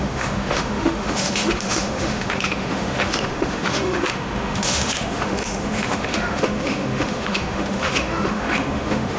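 Close-miked chewing of a pastrami sandwich: a quick, irregular run of sharp wet mouth clicks and smacks, several a second. A low steady hum lies underneath.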